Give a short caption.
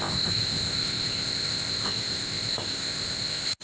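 Steady night chorus of crickets and other insects.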